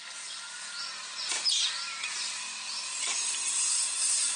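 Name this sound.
hoe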